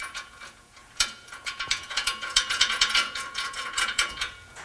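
Rapid metallic clicking and rattling with a light ringing of steel, starting about a second in and stopping shortly before the end, as an aftermarket exhaust tip is worked by hand on its pipe.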